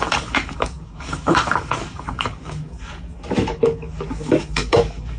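Light clicks, taps and scrapes of a silicone spatula and plastic containers on a countertop: the spatula working melted chocolate in a plastic tub, then a sharper knock a little after five seconds in as a plastic measuring jug is handled.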